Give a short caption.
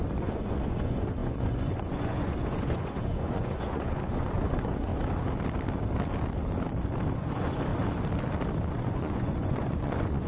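Wind rushing over the microphone of a moving vehicle, with its engine running underneath, changing pitch now and then.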